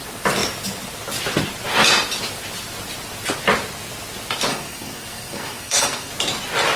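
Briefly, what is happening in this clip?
Irregular clicks, taps and short scrapes of metal LED spotlight brackets and plastic parts being handled and fitted onto an electric scooter's stem by hand, with a few sharper knocks.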